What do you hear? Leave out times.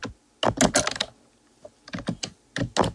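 Typing on a computer keyboard.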